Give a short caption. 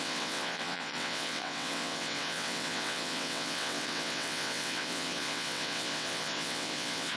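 Doosan mini excavator's engine running steadily under hydraulic load as the machine levers itself up onto a dump truck bed with its boom, with a few short knocks and clanks.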